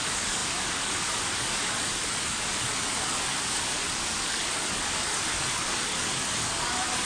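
Indoor swimming pool ambience: a steady wash of water noise from several swimmers splashing through their lengths.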